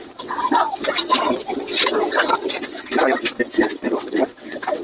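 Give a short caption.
Low, indistinct voices talking in short snatches, over small scattered clicks and rustles from pieces of goat skin being mixed by hand in a stainless steel bowl.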